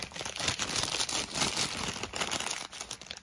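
Paper fried-chicken sleeves crinkling and rustling as a hand handles them, a continuous crackly rustle that stops just before the end.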